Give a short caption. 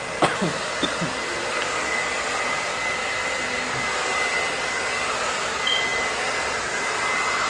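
Handheld hair dryer blowing steadily, with a thin high whine over the rush of air.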